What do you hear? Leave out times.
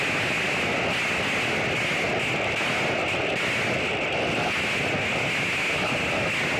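Heavy hailstorm: large hailstones and rain pelting down in a loud, steady, dense clatter of countless impacts.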